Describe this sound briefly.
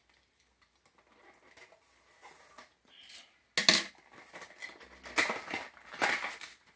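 Plastic blister packaging of an action figure being pried and torn open by hand, with irregular crinkling, crackling and tearing.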